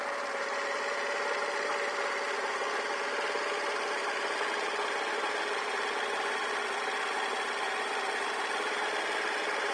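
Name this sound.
scooter engine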